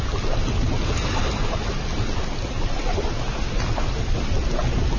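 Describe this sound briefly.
A southern resident killer whale of J Pod calling, heard through an underwater hydrophone.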